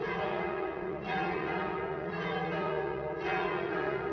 the sunday bells of the church recorded from outside - in the background some traffic and approaching people
international cityscapes - topographic field recordings and social ambiences